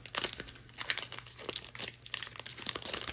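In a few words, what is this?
wrapper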